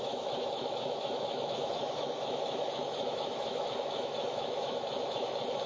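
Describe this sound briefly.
RC model fire trucks pumping water, a steady mechanical drone from their pumps with the hiss of the monitor jets spraying.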